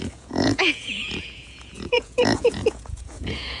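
A kunekune pig grunting in short bursts, one just under a second in and a quick run of them about two seconds in, as it waits for a treat.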